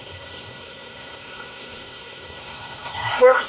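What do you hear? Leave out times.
Shower spray running steadily.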